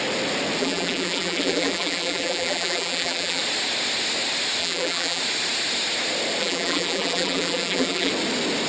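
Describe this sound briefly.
Rocket sled run on a high-speed test track.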